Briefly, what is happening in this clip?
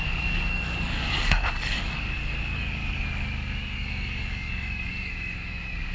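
2015 Indian Scout's 1133 cc liquid-cooled V-twin running under way.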